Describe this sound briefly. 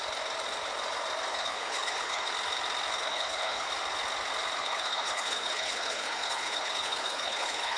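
Drilling rig machinery running: a loud, steady mechanical noise with a constant high whine over it.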